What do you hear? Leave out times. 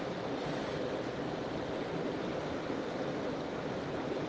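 A river's current rushing steadily, an even, unbroken sound of flowing water.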